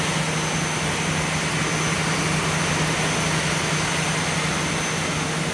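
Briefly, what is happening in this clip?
Cummins diesel engine of a Doosan 1500 CFM portable air compressor running steadily.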